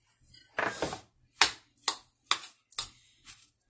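Metal spoon knocking and scraping against a ceramic bowl while mixing a dry sweet samosa filling, about five sharp clinks at irregular half-second spacing with lighter taps after.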